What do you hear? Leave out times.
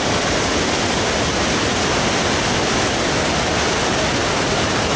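Steady rushing of the Rhône in flood pouring over a standing wave and rapids, an even hiss with no breaks.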